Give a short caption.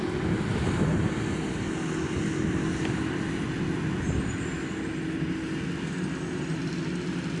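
Claas Jaguar 820 self-propelled forage harvester working under load.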